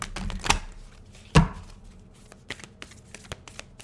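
Moonology oracle deck being shuffled by hand: a run of quick card clicks and snaps, with a louder knock about one and a half seconds in.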